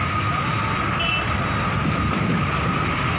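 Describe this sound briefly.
Dense highway traffic going past close by: a steady roar of trucks and cars.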